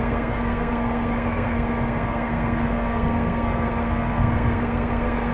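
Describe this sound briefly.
A steady mechanical hum holding one pitch, with fainter steady higher tones above it, over an uneven low rumble.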